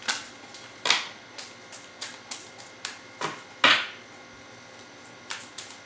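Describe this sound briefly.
A deck of tarot cards being shuffled by hand, the cards giving off irregular papery clicks and snaps, with about five louder snaps spread through.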